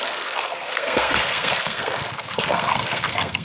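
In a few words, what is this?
swimmer splashing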